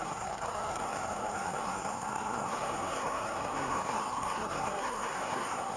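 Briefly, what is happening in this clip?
Motorcycle riding on a winding mountain road, heard from on board: the engine runs steadily under a constant rush of wind, and its pitch rises and falls gently with speed through the bends.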